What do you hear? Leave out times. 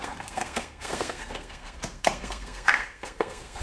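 A borescope kit being handled and packed into its carry case on a workbench: scattered clicks, knocks and light clatter.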